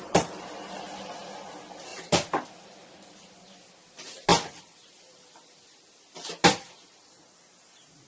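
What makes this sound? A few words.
water bottle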